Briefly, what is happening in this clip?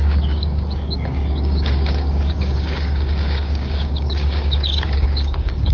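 Black Sex Link chicks peeping in scattered clusters of short, high chirps while pecking feed from plastic trough feeders.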